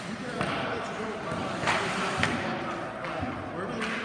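Indistinct voices echoing around an indoor ice rink, with a few sharp knocks of hockey gear, the clearest about two seconds in.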